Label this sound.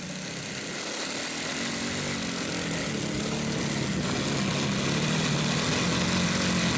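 model airplane engine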